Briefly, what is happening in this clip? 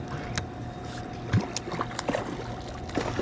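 Spinning reel being cranked as a channel catfish is reeled in, with a steady hum and a few sharp clicks.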